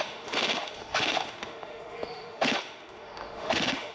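Airsoft rifle firing six short bursts of rapid shots, one of them a single shot, with gaps between the bursts.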